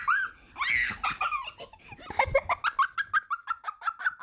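Laughter from someone being tickled: breathless laughs at first, then from about two seconds in a fast run of high giggles, about five a second.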